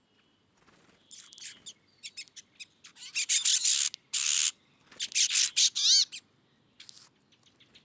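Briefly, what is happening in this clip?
A flock of finches, bramblings among them, calling and chirping while feeding on the ground.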